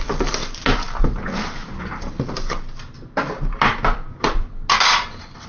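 A metal Upper Deck Series Two card tin being handled and opened: a handful of sharp metallic clanks and knocks, the loudest near the end, with light rustling in between.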